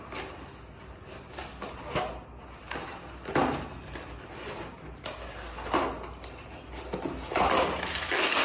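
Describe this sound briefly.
Cardboard packaging being handled: irregular scrapes, rustles and knocks as a box is slid out of its sleeve and opened.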